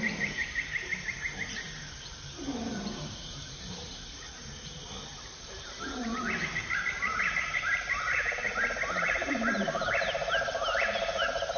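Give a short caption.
Wildlife calls.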